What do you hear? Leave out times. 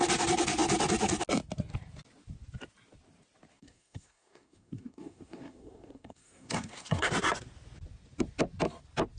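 Wood being worked by hand.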